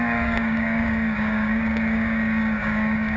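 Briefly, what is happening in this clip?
2011 Yamaha R1's crossplane inline-four engine running hard at track speed, heard onboard under a steady rush of wind.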